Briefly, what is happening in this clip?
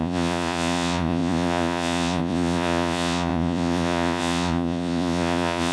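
Cosworth DFV V8 of a Lotus 77 Formula One car.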